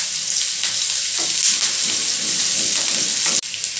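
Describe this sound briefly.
Chopped onions sizzling in hot oil in a frying pan as a wooden spatula stirs them, with scattered scrapes and taps of the spatula on the pan.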